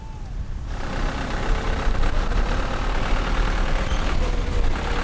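Light truck engines running: one idling close by while a small flatbed truck drives up and approaches, the engine noise growing louder about a second in.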